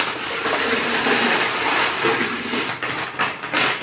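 Powdered organic jaggery pouring from a paper packet into a plastic drum of water: a steady hiss for about three seconds, then a few short rustles and taps as the packet is shaken out.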